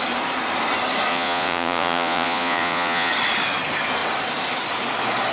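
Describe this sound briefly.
CSX manifest freight train rolling past, a steady loud rumble and rattle of wheels on the rails.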